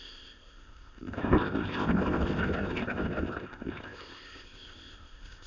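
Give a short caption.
A scuba diver breathing through a regulator underwater.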